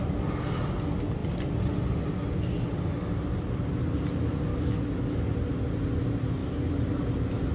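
Steady low background hum of a room, with a faint steady tone in it, and a few faint clicks in the first few seconds.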